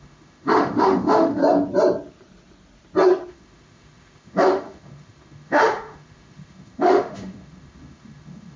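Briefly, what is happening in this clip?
German shepherd barking in short sharp barks.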